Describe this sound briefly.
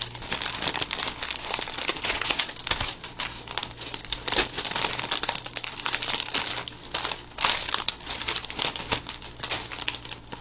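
Clear plastic bags crinkling and crackling as bagels are slipped into them and the bags are handled, with an irregular, unbroken rustle.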